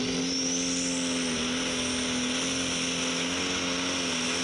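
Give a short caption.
Pro Stock pulling tractor's turbocharged diesel engine running steadily.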